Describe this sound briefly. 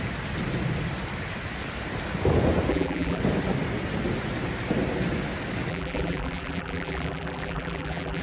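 Heavy rain falling steadily.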